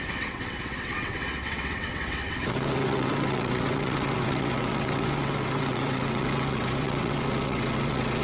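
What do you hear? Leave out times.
Woodland Mills HM122 portable bandsaw mill running, its gas engine driving the band blade through a log.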